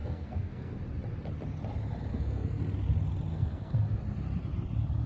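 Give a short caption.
Stuttgart Stadtbahn light-rail train approaching, a low rumble growing steadily louder.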